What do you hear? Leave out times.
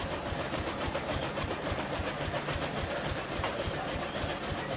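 Powered chaff cutter running steadily while green maize stalks are fed into it, its blades chopping with a fast, even clatter over a steady machine hum.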